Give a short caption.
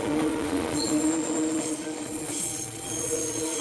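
Red Meitetsu electric commuter train passing close by on a curve, its wheels squealing in steady shrill tones over the rumble of the cars on the rails.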